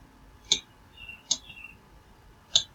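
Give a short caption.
Four faint, single computer-mouse clicks, spaced irregularly, over near silence.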